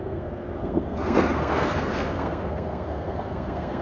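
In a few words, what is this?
rain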